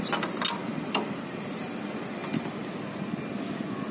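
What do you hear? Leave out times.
Steady street traffic noise, with scattered sharp clicks and taps as the motorbike's oil drain plug is handled and worked by hand.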